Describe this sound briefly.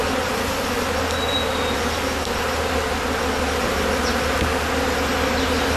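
A honeybee colony in an opened hollow-log hive buzzing steadily, with a few faint clicks here and there.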